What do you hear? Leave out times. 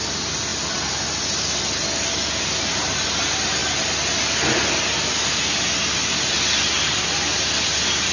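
Die-casting machine and its shop running with a steady, even hiss and hum across the whole range.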